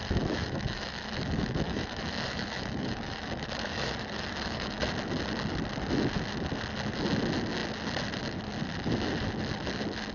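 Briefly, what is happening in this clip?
Wind buffeting the microphone of a bicycle-mounted camera, mixed with road and traffic noise from riding in city traffic.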